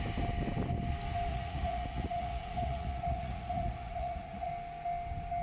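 Railway level-crossing warning bell ringing in a steady pattern of about two rings a second. Under it, a passing electric train makes a low rumble, with a few wheel clicks.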